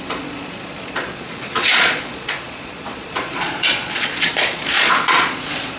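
Light metallic clicks and scrapes of hand work on a car's front brake: a brake hose being fitted to its bracket with a spring clip, and small tools being handled. One louder scrape comes about two seconds in, then a quick run of smaller clicks.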